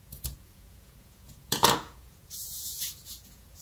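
Scissors snipping the ends of a linen-thread bow: a light click, then one sharp snip about two seconds in, followed by a brief papery hiss of card stock sliding across the work mat.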